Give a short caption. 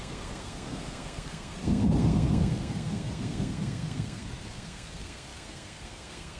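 Steady rain with several peals of thunder.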